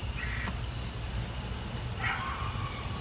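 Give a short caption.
Crickets chirring in a faint, steady high trill, with a couple of soft breathy puffs as a man draws on a tobacco pipe and blows out smoke.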